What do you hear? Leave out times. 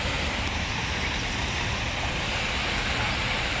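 Steady rush of water pouring from two large outfall pipes into a concrete canal, an even hiss with no change in level.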